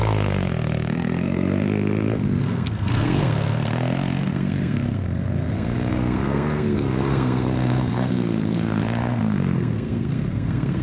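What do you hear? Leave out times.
Motocross dirt bike engines revving up and down as riders race along the dirt track, the pitch rising and falling again and again, with more than one bike heard at once.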